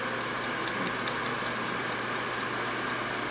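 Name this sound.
air fryer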